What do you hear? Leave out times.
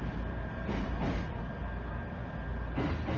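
Cabin noise inside a local electric train pulling out of a station: a steady running rumble under a faint steady high tone, with scattered clacks from the wheels on the rails.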